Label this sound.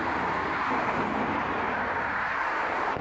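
traffic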